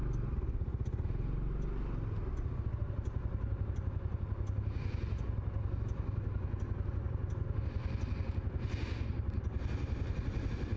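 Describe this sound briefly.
A maxi-scooter's engine running while it is ridden, with wind and road noise.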